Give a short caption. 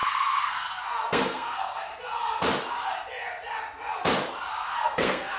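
A fight breaks out: five sharp smacks land at uneven intervals over a continuous din of yelling.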